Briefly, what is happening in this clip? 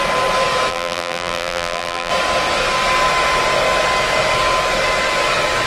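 Blow dryer running steadily on a dog's wet coat after a bath: an even rush of air with a steady motor whine.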